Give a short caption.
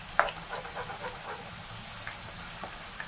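Cornflour-coated potato sticks sizzling steadily in oil as they deep-fry on low flame, while a slotted spoon stirs them.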